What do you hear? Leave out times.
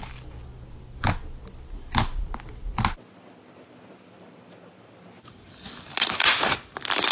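Thick slime being pressed, poked and stretched by hand, making sticky clicks and clusters of crackling, tearing snaps.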